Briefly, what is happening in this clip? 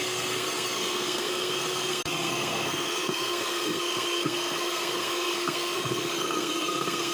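Miyako electric hand mixer running at high speed, its beaters whisking eggs, sugar and cake emulsifier into a pale foam.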